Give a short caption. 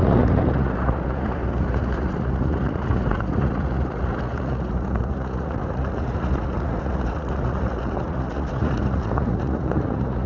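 Rumble and crunch of an off-road electric skateboard's air-filled rubber tyres rolling over wet gravel and muddy dirt, with wind buffeting the microphone.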